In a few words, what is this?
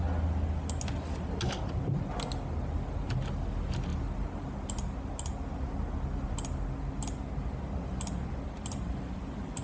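computer mouse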